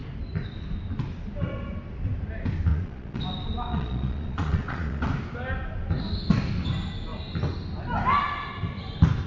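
A volleyball being hit and bouncing on a hardwood gym floor: a series of sharp smacks echoing in a large hall, mixed with short sneaker squeaks and players calling out. The loudest moments come near the end, a shout and then a hard hit, as a rally gets going.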